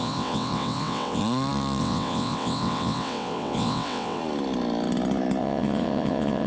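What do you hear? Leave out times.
Gasoline chainsaw idling.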